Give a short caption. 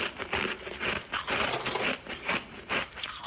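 Freezer frost being bitten and chewed up close: a dense run of crisp, crackling crunches.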